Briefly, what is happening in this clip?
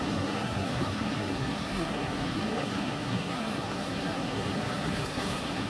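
Interior running noise of a London Overground Class 378 Electrostar electric train: a steady rumble of wheels on rail and traction equipment that slowly gets quieter as the train draws into a station.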